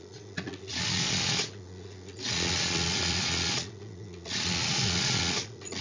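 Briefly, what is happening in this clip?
Electric sewing machine stitching in short runs, starting and stopping over and over.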